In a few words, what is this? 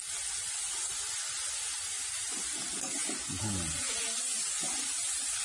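frying food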